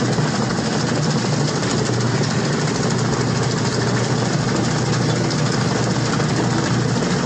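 Micromatic top-loading washing machine running a wash: a steady low motor hum with the pulsator churning water in the tub.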